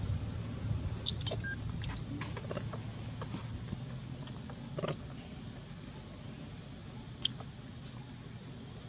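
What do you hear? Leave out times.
Steady high-pitched drone of insects.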